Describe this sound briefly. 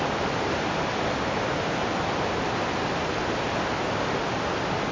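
Steady rush of river rapids.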